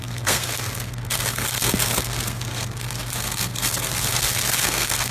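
Plastic packaging crinkling and rustling in irregular bursts as hands open and handle it, over a low steady hum.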